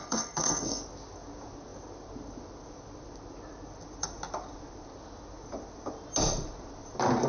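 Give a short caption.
Kitchen clatter of a saucepan and utensils being handled, knocked and set down, in a few separate bursts with quiet gaps between.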